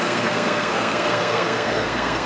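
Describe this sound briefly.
Dyson Ball Animal upright vacuum cleaner running steadily: a rush of air with a steady whine over it, swelling a little now and then.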